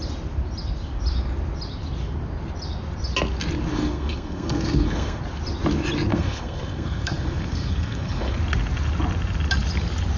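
A grain salad with corn and chopped peppers being stirred and tossed in a glass bowl: soft scraping and rustling, with a few sharp clicks of the spoon against the glass.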